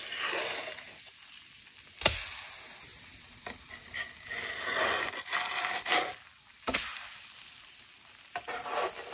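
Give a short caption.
Pancake batter sizzling on a griddle, with three sudden knocks along the way.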